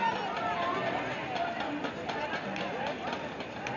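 Several voices calling out and shouting over one another across an open sports field, with no single clear speaker.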